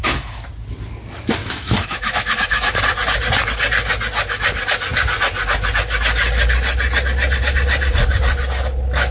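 Fast, even back-and-forth rubbing or scraping strokes, several a second, starting about one and a half seconds in and stopping shortly before the end, with a few single knocks around them.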